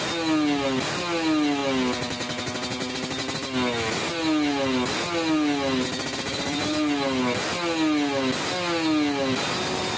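Kawasaki Ninja 150 RR's single-cylinder two-stroke engine is revved in quick repeated throttle blips, about one and a half a second, each falling back in pitch. A short spell of steadier, lower running comes about one and a half to three and a half seconds in. The sound comes through its stock muffler, which has been cut open, reworked inside and argon-welded shut again.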